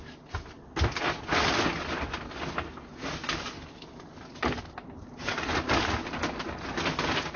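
Compost being scooped and tipped into a plastic potting tray: rustling, scraping pours with a few sharp knocks of the plastic scoop against the tray.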